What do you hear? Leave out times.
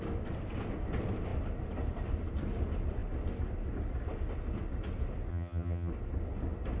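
Running sound of a Konan Railway 7000-series electric railcar (ex-Tokyu 7000) heard from inside the car: a steady rumble of wheels on rail, with wheels clicking over rail joints now and then.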